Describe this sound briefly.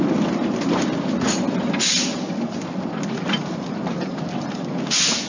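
Narrow-gauge steam train heard from aboard a carriage: wheels rumbling and clicking over the rail joints as it slows.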